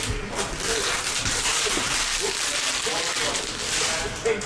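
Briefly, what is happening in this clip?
Foil packs of O-Pee-Chee Platinum hockey cards being torn open and crinkled by hand, with the cards rustling as they are slid out: fairly quiet, irregular crackles and rustles.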